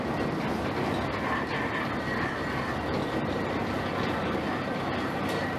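Drive machinery of an 1897 ore aerial ropeway running: large rope sheaves, belts and hauling rope driven by a 22 hp electric motor, turning with a steady mechanical rumble and rattle and a faint steady high whine.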